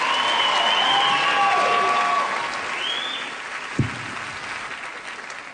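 Theatre audience applauding with a few cheering voices, dying away over the last couple of seconds, with a single sharp thump about three and a half seconds in.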